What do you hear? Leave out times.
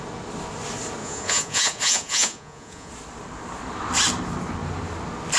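Hand-held electric drill with a 10 mm Forstner bit boring through a turned eucalyptus birdhouse body.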